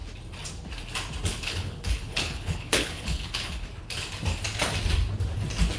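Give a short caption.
A pair of nunchucks being swung and spun fast in a combo routine: quick whooshes through the air among an irregular run of clicks and knocks as the handles are caught and change direction.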